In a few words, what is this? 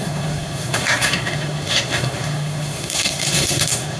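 tape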